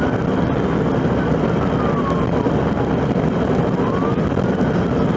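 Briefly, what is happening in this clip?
Police car siren wailing, its pitch sliding up and down over and over.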